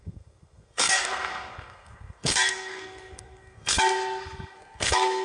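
Four suppressed pistol shots, fired one to one and a half seconds apart. Each gives a sharp report with a ringing, metallic clang that fades over about a second, typical of rounds hitting steel targets.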